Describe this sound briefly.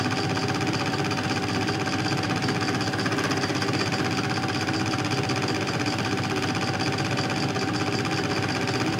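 Home-movie film projector running: a steady, rapid mechanical clatter with a constant hum, unchanging through the shot changes of the silent reel being played back.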